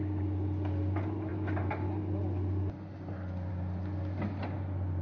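Hydraulic excavator's diesel engine running steadily, its note dropping a little about halfway through, with scattered knocks and cracks of brush and branches breaking as the bucket works through the scrub.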